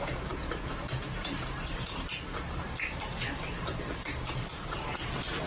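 Sharp, irregular clicks and small cracks of seafood shell being broken open and picked apart by hand while eating, a couple a second, over a low steady hum.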